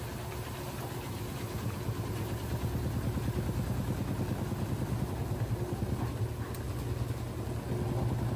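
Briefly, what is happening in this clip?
Electrolux Top8 (LE08) washing machine in its spin cycle: a steady motor and drum hum with rattling. The noise comes from the tub ring not being seated and a loose valve shaking.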